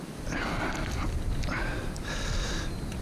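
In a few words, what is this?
breathing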